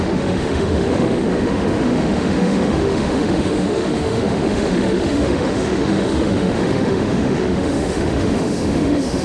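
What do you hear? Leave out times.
Loaded freight cars (covered hoppers and boxcars) rolling steadily past on the rails, wheels clattering over the track.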